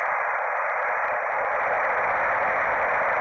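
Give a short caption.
Steady hiss, squeezed into a narrow midrange band with a few faint steady tones in it, from the Foxeer Arrow camera's built-in microphone aboard a mini Popwing FPV wing in flight. The sound is carried over the analog video transmitter's audio channel and recorded on the ground DVR.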